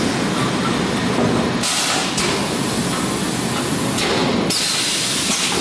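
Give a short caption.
Semi-automatic PET bottle blow moulding machine working.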